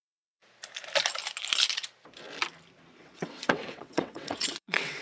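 A ring of metal keys jangling and clinking as it is handled, with a string of quick sharp clicks.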